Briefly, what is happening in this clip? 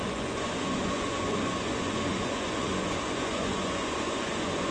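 Steady rumble and hiss of a Muni light-rail car running, heard from inside the passenger car, with a faint steady whine over it.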